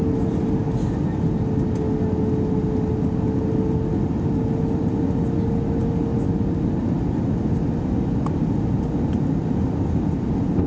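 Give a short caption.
Jet airliner cabin noise at a window seat during the approach: a steady rush of engine and airflow noise with a steady humming tone over it.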